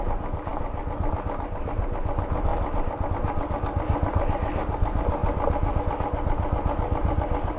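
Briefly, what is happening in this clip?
Royal Enfield 350's single-cylinder engine running at low, steady revs on a rough, rocky off-road track.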